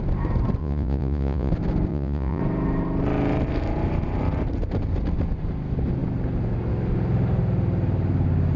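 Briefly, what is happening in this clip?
Car engine working an autocross course, heard from a camera mounted outside the car.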